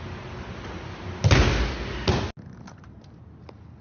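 A loud thud of a hit into a large padded strike shield, echoing around the gym, followed by a second, lighter thud; the sound then cuts off suddenly to a much quieter background.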